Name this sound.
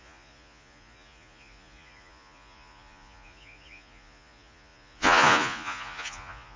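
pistol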